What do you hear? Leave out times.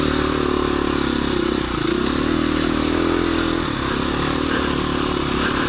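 KTM 350 EXC-F dirt bike's single-cylinder four-stroke engine running at a fairly steady trail pace.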